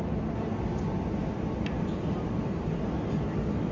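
Steady low rumble of a busy food centre's background noise with indistinct chatter, and a couple of faint light clicks.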